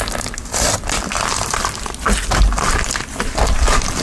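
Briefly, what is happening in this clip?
Kokomo Slime's Big Milk Mini Melts slime being squished and pressed close to the microphone, a loud, continuous run of dense crackling and crunching pops.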